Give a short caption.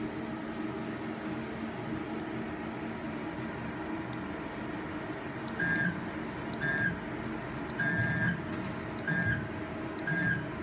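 CNC lathe running with its spindle turning.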